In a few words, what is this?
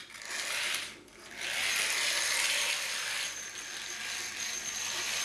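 model train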